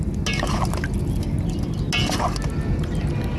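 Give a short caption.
A steel spoon stirring whole potatoes through thin spiced yogurt in a steel bowl, with irregular clinks and knocks of the spoon against the bowl.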